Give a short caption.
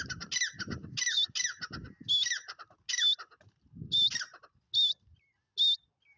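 Grey francolin (white teetar) calling.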